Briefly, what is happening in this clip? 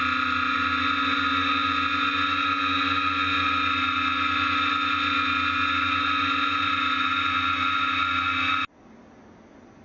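DJI F550 hexacopter's brushless motors and propellers running loud and close, heard from a camera mounted on the frame, holding one steady pitch made of several tones.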